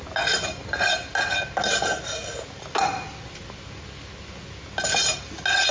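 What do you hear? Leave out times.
A metal spoon clinking against steel cookware and a serving dish, in short runs of sharp clinks with a brief metallic ring.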